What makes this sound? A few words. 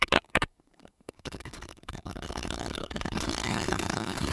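cockpit noise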